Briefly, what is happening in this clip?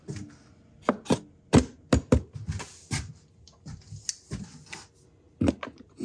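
Wood knocking on wood, with handled tools being set down: a milled plywood tray is fitted into a wooden drawer and a metal knurling tool is placed into its pockets. The sharp knocks come irregularly.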